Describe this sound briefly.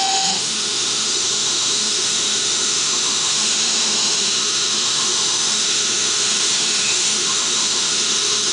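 Belt grinder running with a steady, loud whine while the edge of a forged steel axe head is ground on the belt.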